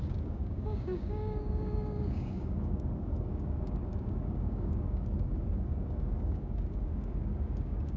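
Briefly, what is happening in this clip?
Steady low rumble of a moving vehicle heard from inside the cabin.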